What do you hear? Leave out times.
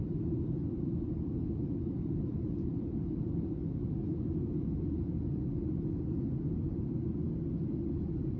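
Steady low rumble of a Boeing 737-800's twin CFM56-7B26 turbofans and the airflow around the fuselage, heard inside the cabin as the airliner climbs out after takeoff.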